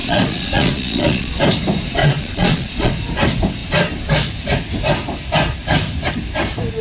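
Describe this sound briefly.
Steam locomotive L92, an ex-GWR 5700-class pannier tank, hissing steam.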